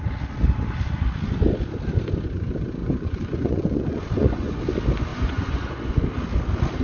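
Diesel engine of a Mecalac 12 MXT excavator-loader running steadily while working, with wind buffeting the microphone in uneven rumbling gusts.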